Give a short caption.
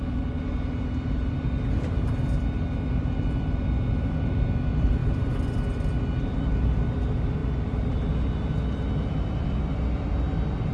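Cummins-retrofitted MAN 18.240 bus engine running, heard from inside the passenger saloon as a steady low drone with faint high whining tones and light rattles.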